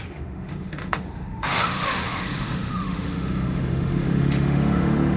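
An engine running and getting steadily louder, with a sudden rush of noise about one and a half seconds in.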